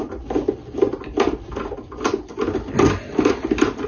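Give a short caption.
A screwdriver backing a small screw out of a sewing machine's plastic housing: a run of irregular small clicks and scratchy ticks.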